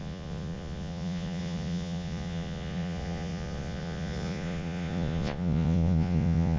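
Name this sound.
helicopter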